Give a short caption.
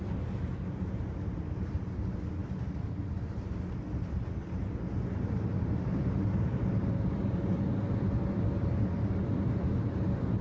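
Boeing 787-8 cabin noise on the landing rollout: a steady heavy rumble from the wheels on the runway.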